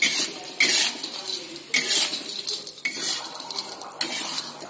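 A spatula scrapes and clanks against a wok while anchovies and tofu are stir-fried. The strokes come roughly once a second, some with a bright metallic ring, over the sizzle of the frying food.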